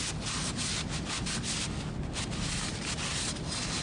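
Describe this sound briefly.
Sandpaper rubbing by hand in irregular back-and-forth strokes.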